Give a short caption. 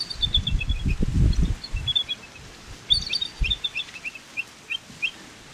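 Bald eagle pair calling: several bursts of rapid, high, thin chittering notes.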